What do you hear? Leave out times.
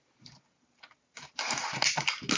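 Trading card box packaging being handled: a few faint clicks.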